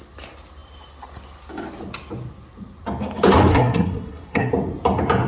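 Metal clinking, rattling and scraping as the shaper spindle of a Felder CF 741s is worked loose and lifted out of its housing, loudest a little past halfway.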